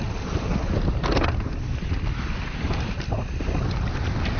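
Heavy wind buffeting on a chest-mounted camera microphone as a downhill mountain bike descends fast over a dry dirt track, with tyre and bike rattle underneath. A brief louder burst of noise comes about a second in.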